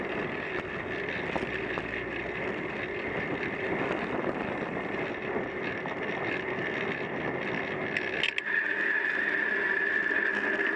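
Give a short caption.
Bicycle riding in city traffic heard from a camera mounted on the bike: steady wind and tyre noise with scattered sharp clicks and rattles.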